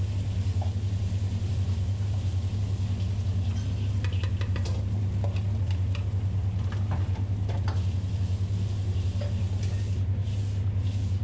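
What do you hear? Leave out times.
Pork fried rice being stir-fried in a wok, a metal ladle scraping and tossing it with scattered clicks of metal on the pan over a steady sizzle. Under it all runs a loud, steady low rumble.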